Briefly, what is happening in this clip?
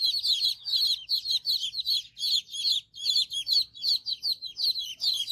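Many young chicks peeping: a dense chorus of short, high-pitched peeps.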